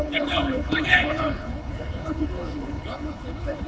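Men's voices calling out in the open air: two short loud calls in the first second and a half, then fainter scattered voices, over a steady low rumble.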